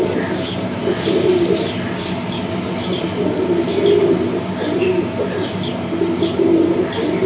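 Domestic pigeons cooing, low rounded coos repeating every second or so, with faint short high chirps scattered through.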